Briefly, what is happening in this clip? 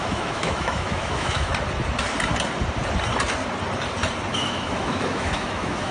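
An automated LED panel assembly line running: steady mechanical machine noise with scattered sharp clicks and knocks.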